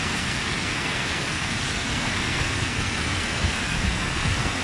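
Steady rush of a rocky mountain stream running over boulders and small cascades near a waterfall, with a low rumble underneath.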